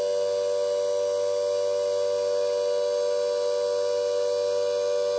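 GP8 twin-headed air raid siren sounding the all clear: a steady wail held at full pitch, two close notes sounding together with no rise or fall.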